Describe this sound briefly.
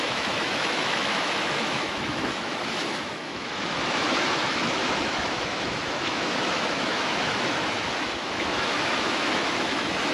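Water rushing and splashing past the hulls and churning in the wake of a sailing catamaran under way, mixed with wind buffeting the microphone.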